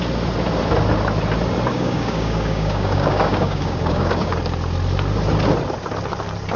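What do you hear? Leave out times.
JCB 3DX backhoe loader's diesel engine running under load while the front bucket works.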